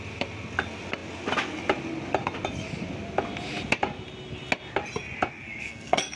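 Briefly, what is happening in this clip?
A butcher's large curved knife knocking and tapping on a wooden stump chopping block as beef is sliced and cut, in many quick, irregular strikes, over a steady low hum.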